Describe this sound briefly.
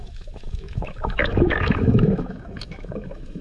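Sea water sloshing around the camera at the surface.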